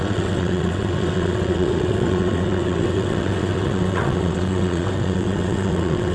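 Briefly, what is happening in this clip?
Steady machinery drone from a large moored cargo ship.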